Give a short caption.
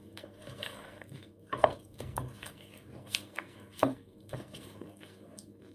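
Hands mixing and kneading a wet flour dough in a plastic bowl: soft squelching with scattered sharp knocks of hand and fingers against the bowl. A faint steady hum lies underneath.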